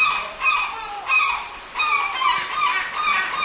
Sea Seagulls on cliff
Seagulls nesting on a cliff at Etrétat (Northern France).
cliff, field-recording, nature, sea, seagulls